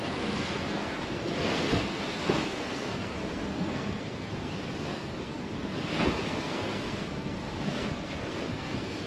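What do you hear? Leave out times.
Sea waves rushing and splashing past a sailing yacht's hull in a big following swell, with wind buffeting the microphone.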